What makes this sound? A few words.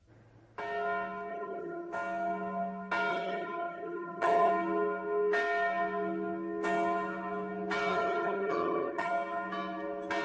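church bell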